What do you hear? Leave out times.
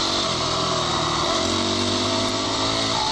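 Dirt bike engine running under way on a dirt trail, its revs rising and falling again and again with throttle and gear changes.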